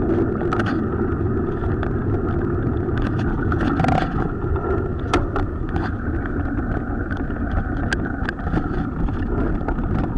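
Bicycle ridden over a gravel forest track: a steady rumble from the tyres and wind on the microphone, with scattered sharp clicks and rattles from the bike.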